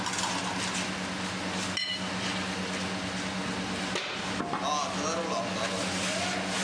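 Steady hum of foundry machinery. A sharp knock comes about two seconds in and two more follow close together near the middle. Voices talk in the background through the second half.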